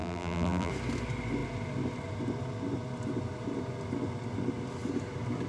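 A car's knocking, grating noise heard from the footwell: a repeating knock somewhat under twice a second over a steady low drone.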